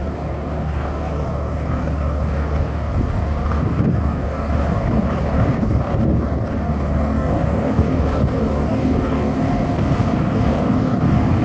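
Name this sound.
track loader engine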